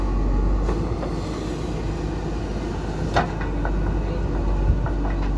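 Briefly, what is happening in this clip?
JCB 3DX backhoe loader's diesel engine running under load while the backhoe digs stony soil, with a thin whine coming and going, and a few sharp clanks from the bucket working through the dirt.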